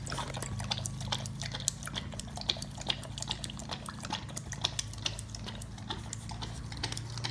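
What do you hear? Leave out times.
Dog lapping frothed milk (a babyccino) from a bowl: a long run of quick, wet, irregular tongue clicks and slurps, with a steady low hum underneath.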